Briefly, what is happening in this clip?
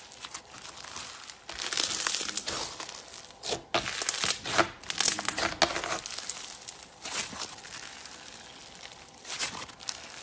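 Crunchy foam-bead slime (floam) being stretched and squeezed by hand, giving dense crackling with louder crunchy bursts and quieter stretches between.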